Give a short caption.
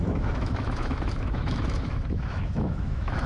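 Downhill mountain bike run at speed on a dry, rough trail: heavy wind rumble on the rider's camera, with the bike clattering and knocking over the ground.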